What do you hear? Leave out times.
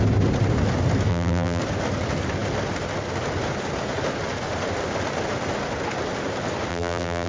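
Steady rushing roar of a debris flow, water, mud and rock pouring down a mountain gorge.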